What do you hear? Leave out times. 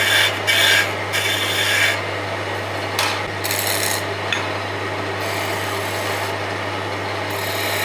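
Wood lathe running with a steady hum while a hand-held turning chisel scrapes and cuts the spinning wooden blank. Irregular louder scraping bursts come as the tool bites harder.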